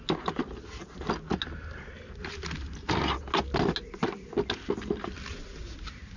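Irregular clicks and knocks of fittings and equipment being handled, densest about halfway through, over a low steady hum.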